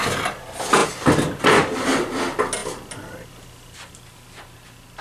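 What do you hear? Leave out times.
Sheet-metal fluorescent light fixture being slid and knocked about on a plywood workbench.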